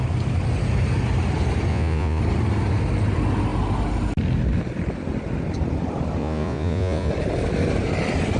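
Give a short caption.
Wind buffeting the microphone outdoors: a steady, rough low rumble.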